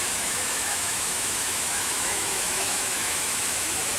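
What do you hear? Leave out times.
Waterfall's steady rush of falling water, with a crowd of people chattering faintly underneath.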